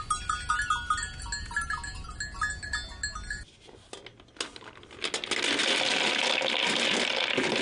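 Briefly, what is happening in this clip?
Sheep bleating with the clink of a livestock bell.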